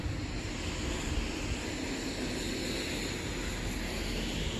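Steady outdoor rushing noise with a hiss, and wind rumbling on the microphone.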